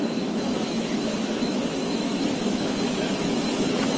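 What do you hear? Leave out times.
Steady jet aircraft noise on an airport apron, a low rumble with a thin high whistle over it, heard muffled through the glass of a jet bridge.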